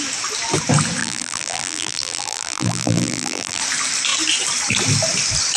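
Boat paddle dipping and pulling through the water of an underground river, a splash and swirl about every two seconds, with scattered drips and clicks over a steady high hiss.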